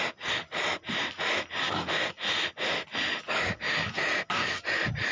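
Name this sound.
breathing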